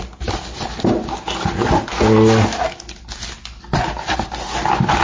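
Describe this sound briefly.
Crinkling, tearing and rustling of packaging as a megabox of baseball cards is opened by hand.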